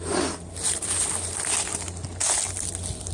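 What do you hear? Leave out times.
Footsteps crunching and rustling on dry leaves and rough ground, in a few irregular bursts.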